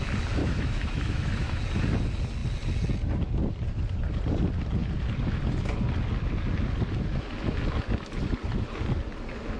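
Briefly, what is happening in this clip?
Loud, steady low rumble of wind buffeting the microphone.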